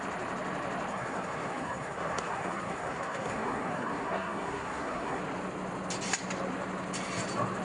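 A vehicle engine idling steadily, a constant low hum over busy city street noise, with a single sharp click about six seconds in.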